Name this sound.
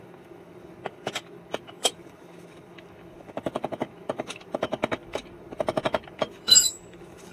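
hand tools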